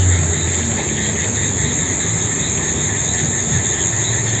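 Steady high-pitched chorus of field insects trilling without a break, with a low hum beneath that is strongest in the first second.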